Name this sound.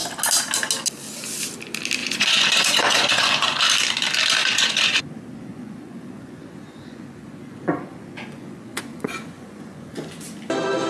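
food prep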